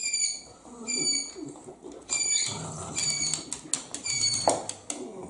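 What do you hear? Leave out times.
Sun conure repeatedly screeching its contact call, harsh high calls often in pairs.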